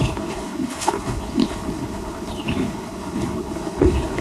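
Honeybees buzzing around the hive as the last bees are shaken out of the nucleus box, agitated at being dumped. A few soft knocks, and one sharp knock about four seconds in.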